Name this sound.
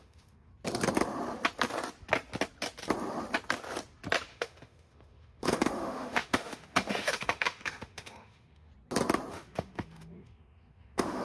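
skateboard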